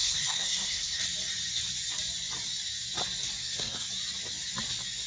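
Forest ambience: a steady high-pitched insect drone with faint scattered clicks and rustles. The sound drops out completely for about half a second at the very start.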